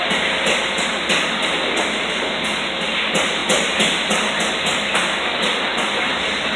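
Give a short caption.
Loud, steady hiss and rumble of metal-shop work, with irregular metallic taps and knocks throughout.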